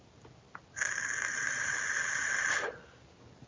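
A man's faint breath, one long breath of about two seconds beginning about a second in. The rest is near silence.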